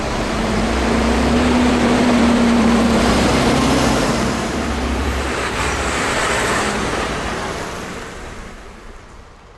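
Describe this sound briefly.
A column of farm tractors drives past on a wet street: diesel engines rumble and tyres hiss on the wet road.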